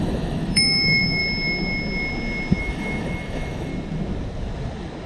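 A single bell strike about half a second in: a clear, high ringing tone that fades away over about three seconds, over the steady wash of surf and wind. A brief soft thump follows about two seconds later.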